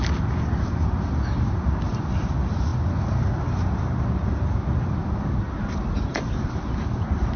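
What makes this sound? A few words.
golf club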